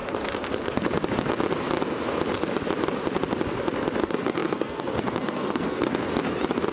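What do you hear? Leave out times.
Aerial fireworks display: shells rising and bursting one after another in a dense, unbroken run of bangs and crackles.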